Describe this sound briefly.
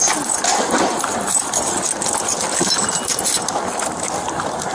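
Keys and metal gear on a walking police officer's duty belt jingling and clinking with his steps.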